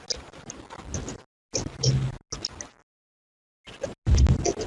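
Computer keyboard typing: faint short runs of key clicks, with a pause of about a second past the middle before the clicks resume.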